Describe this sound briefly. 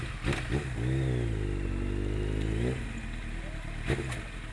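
Motorcycle engine running at low speed, its revs rising and falling several times.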